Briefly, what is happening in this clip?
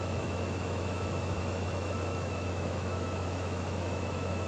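Diesel passenger train standing at the platform, giving a steady low hum with a thin, steady high whine over it, from its idling engine and coach air-conditioning.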